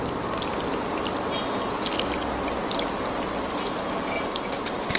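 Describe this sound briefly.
Wet, sauce-coated instant fire noodles sliding out of a pan onto a plate, with a steady hiss full of small crackles.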